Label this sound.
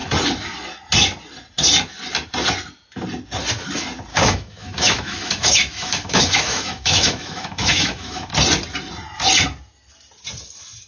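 hand plane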